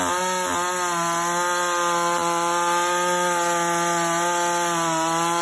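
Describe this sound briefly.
A 58cc two-stroke petrol chainsaw running at full throttle, cutting through a log.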